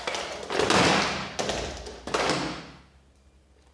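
Plastic legs and body of a 3D-printed robot dog knocking and thudding against the floor as it flails and collapses in a failed attempt to stand. The knocks come in a quick series, the loudest about a second in, and die away after about three seconds.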